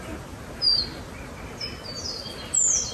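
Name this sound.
birds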